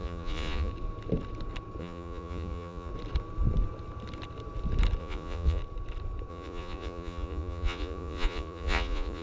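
Footsteps through long grass and the rattle of gear as a player walks, heard as uneven thumps and clicks over a low wind rumble on the microphone.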